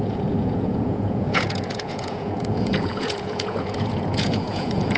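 Steady low water-and-boat noise on a small fishing boat. From about one and a half seconds in, a string of light clicks and rattles comes as a hooked crappie is reeled up and swung aboard.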